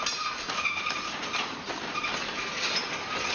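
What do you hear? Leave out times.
Freight cars of a train rolling past, wheels clicking steadily over the rail joints.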